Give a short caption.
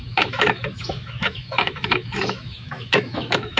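Irregular small metallic clicks and ticks from a screwdriver working the chain-tension screw of a mini chainsaw while the saw chain is tightened on its guide bar.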